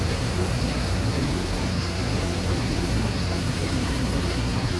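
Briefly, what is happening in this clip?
Loud, steady drone of a cargo ship's engine-room machinery running, with a constant low hum under it.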